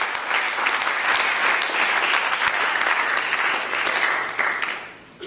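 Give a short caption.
An audience applauding.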